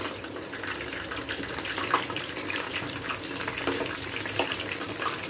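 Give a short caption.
Onion bondas deep-frying in hot oil in a steel kadai.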